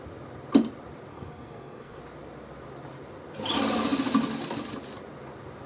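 Motorised Umbrella sewing machine running for under two seconds, stitching a sleeve onto a kurti. Before that comes a single sharp click.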